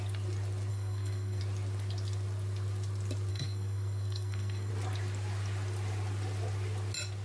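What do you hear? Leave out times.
Pakora batter frying in hot oil in a pan, the oil sizzling steadily, over a steady low hum, with a few sharp clicks scattered through.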